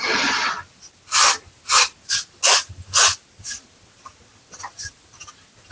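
Black felt-tip marker drawing quick strokes on sketchbook paper: about five short swipes in close succession between one and three and a half seconds in, then a few faint taps.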